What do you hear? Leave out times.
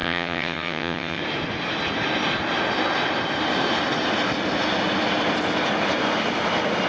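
Boeing 747-400 airliner's four jet engines on landing approach.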